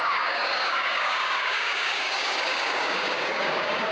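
Jet noise from a pair of Red Arrows BAe Hawk jets flying past in formation, a steady rush of engine noise that turns deeper over the last second.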